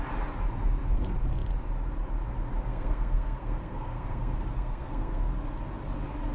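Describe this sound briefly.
A car being driven in town, heard from inside the cabin: a deep steady rumble of engine and tyres, with the engine note rising several times as the car accelerates and falling back at gear changes.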